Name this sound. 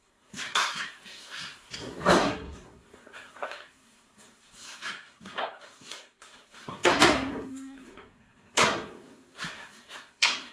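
knocks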